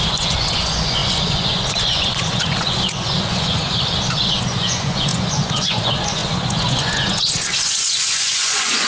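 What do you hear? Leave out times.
Hens clucking and split firewood clattering as it is handled.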